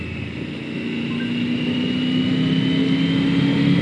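Triumph Tiger 900 GT's three-cylinder engine pulling steadily under gentle acceleration, its note slowly rising in pitch and growing louder as the bike gains speed.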